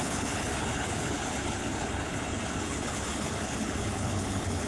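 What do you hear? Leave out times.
Kubota M6040SU tractor's diesel engine running steadily while pulling a rotary tiller through flooded paddy mud. It grows gradually fainter as the tractor moves away.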